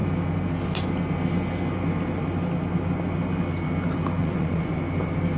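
A metal spoon clinks once against the bowl about half a second in, over a steady low hum, with a few faint small clicks later on.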